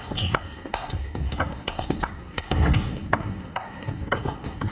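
Table tennis rally: the celluloid ball clicking sharply off rackets and table, several hits a second, with a few short high squeaks.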